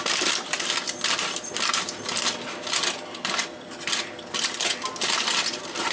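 Aluminium foil crinkling and rustling in the hand while chewed beeswax comb is scraped off it into a stainless steel saucepan: a quick, irregular string of crackles and light taps.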